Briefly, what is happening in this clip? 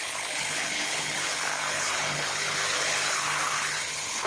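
Multi-spindle drilling machine for chair-leg joints running, its spindle motors whining steadily while the bits bore dowel holes into the wooden parts, with a few clicks. The noise eases off briefly a few times between drilling cycles.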